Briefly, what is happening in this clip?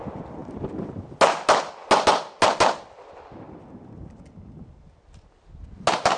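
Pistol fired in rapid strings of two to five shots.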